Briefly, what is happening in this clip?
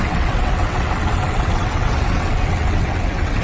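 Diesel tractor engines idling and running close by, a steady low engine noise with no breaks.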